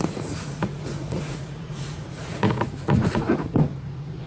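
Hands gathering kinetic sand and pressing it onto a plastic cylinder mould: soft rustles and scrapes with a few light knocks, a cluster about two and a half seconds in and a sharper single knock near the end. A faint steady low hum underlies it.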